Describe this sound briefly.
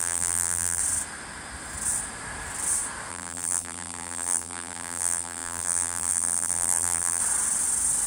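Floury baker cicada (Aleeta curvicosta) calling.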